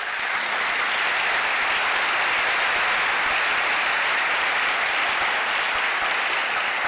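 Audience applauding in a hall: dense, steady clapping that starts right after the speaker's thanks and tapers off near the end.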